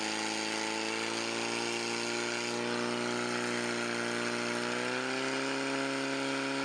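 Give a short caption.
Portable fire-sport pump's engine running at high revs, a loud steady drone, driving water through the attack hoses to the nozzles.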